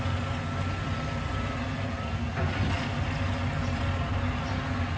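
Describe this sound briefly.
Caterpillar hydraulic excavator's diesel engine running steadily under load while it digs.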